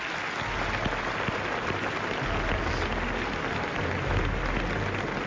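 Large audience in a hall applauding, a dense, steady wash of many hands clapping.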